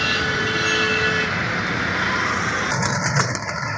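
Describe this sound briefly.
Steady rumble and rattle of riding in an open three-wheeled rickshaw through road traffic.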